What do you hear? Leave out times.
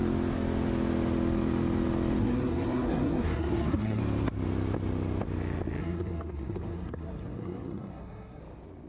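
Sport ATV engine running as the quad is ridden.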